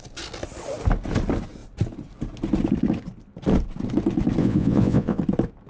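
A corrugated cardboard case being slid up off a stack of shrink-wrapped card boxes: the cardboard scrapes and judders in two runs of rapid chattering, with a sharp thump between them.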